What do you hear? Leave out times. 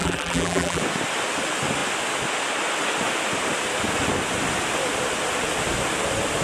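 Waterfall plunging into a pool: a steady, loud rush of falling water. The sound turns suddenly brighter and fuller a moment in.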